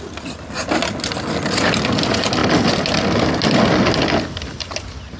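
Hard plastic wheels of a child's pedal ride-on tractor rolling over wet, gritty asphalt: a crunching rattle full of small clicks that grows and then fades about four seconds in.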